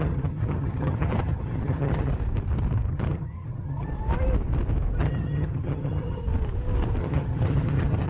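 Wind buffeting the microphone of a camera riding a roller coaster at speed, a loud, steady rush with brief dips about three and a half seconds in and near the end. Faint shouts from riders come through in the middle.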